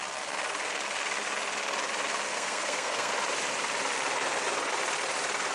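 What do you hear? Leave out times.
Airbus AS350 Écureuil single-engine helicopter flying over and around at close range, a steady rotor and turbine noise.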